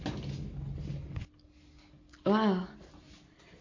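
A short wordless human vocal sound, rising and then falling in pitch over about half a second, about halfway through. Before it, for the first second and a half, there is a low hum with handling noise.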